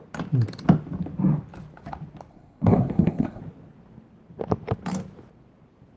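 Metal clinks and rattles of a 3/4-inch spark plug socket and wrench being handled, in three clusters of short clicks. The sharpest clink comes about five seconds in and rings briefly.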